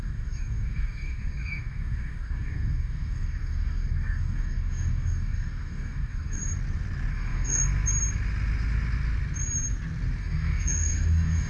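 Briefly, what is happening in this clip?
Yamaha motorcycle engine idling with a steady low rumble amid street traffic.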